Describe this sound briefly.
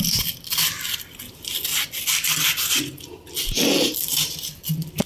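Kitchen knife cutting through a watermelon wedge's flesh and rind on a countertop.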